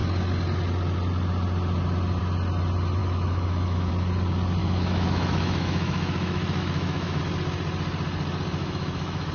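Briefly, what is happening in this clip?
Cummins M11-G2 inline-six diesel engine of a 250 kW generator set running at steady governed generator speed, a constant low even drone.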